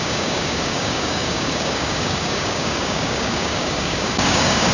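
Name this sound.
stream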